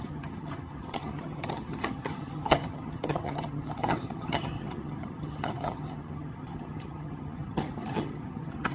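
Stiff clear plastic of a collector's protector case and a blister-card package being handled: scattered clicks and crinkles, the sharpest about two and a half seconds in, over a faint steady hum.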